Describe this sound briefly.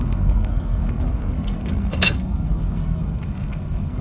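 Steady low rumble of a car driving, heard from inside the cabin.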